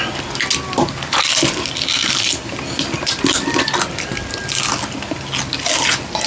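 Eating crispy pata, deep-fried pork knuckle: crunchy bites and chewing. Scattered sharp clicks and clinks come at an irregular pace.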